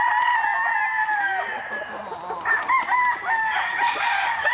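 Roosters crowing: one long crow at the start, then several more crows overlapping from about halfway through.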